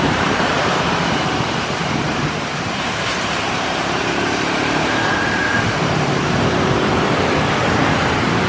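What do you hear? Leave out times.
Jet engines of a Boeing 737 running steadily at low power as it taxis: a continuous low rumble with a hiss above it.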